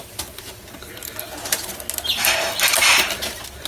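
Light clicks and creaks of green carrizo reed as a knife is worked into the tightly closed rim of a woven basket, with a louder rasping scrape about two and a half seconds in. The tight weave of the closing rim resists the knife.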